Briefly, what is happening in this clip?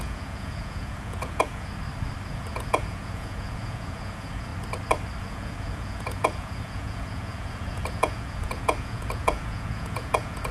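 Computer mouse clicking at irregular intervals, single clicks and quick double clicks, over a steady low background hum.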